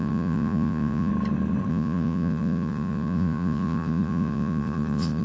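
Steady low electrical hum with a faint, thin higher tone and a few tiny clicks: idle amplifier hum while the band has stopped playing.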